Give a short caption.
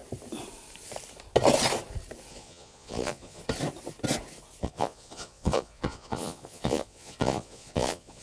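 Small hand hoe scraping and turning a dry mix of soil, rice husks and ground cow manure in a large mixing tub.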